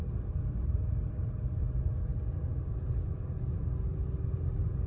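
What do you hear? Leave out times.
Road and engine noise inside a vehicle's cab while driving on a snow-packed dirt road.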